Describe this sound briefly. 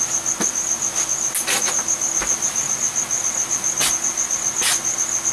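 A steady, high-pitched, evenly pulsing trill over a faint low hum, with scattered faint clicks and knocks from things being moved off to the side.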